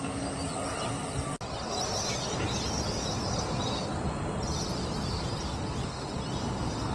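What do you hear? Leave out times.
A Bombardier Flexity 2 light-rail tram's electric drive hums and fades as it pulls away.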